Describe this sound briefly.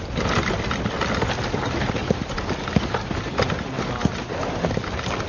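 Hooves of many horses clip-clopping at a walk, the knocks irregular and overlapping.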